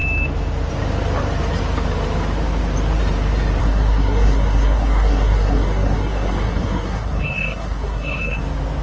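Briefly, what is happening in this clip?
Diesel engines of two compact track loaders running steadily while carrying a load.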